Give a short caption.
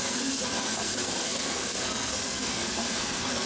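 Peppercorn A1 Pacific steam locomotive 60163 Tornado at a standstill, with steam hissing steadily from the engine.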